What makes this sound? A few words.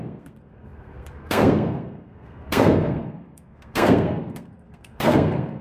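rifle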